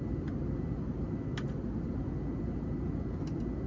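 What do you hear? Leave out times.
Steady low rumble of an Airbus A320-214's CFM56 engines and airflow heard inside the passenger cabin.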